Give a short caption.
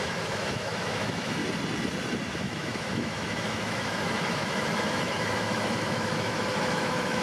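A Kubota M7171 tractor's four-cylinder diesel engine runs steadily under load, pulling a combination seed drill with a power harrow working the soil. It is a continuous drone.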